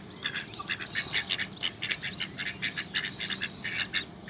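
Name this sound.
duck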